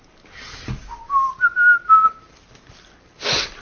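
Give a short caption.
Foil trading-card packs being torn open and crinkled by gloved hands.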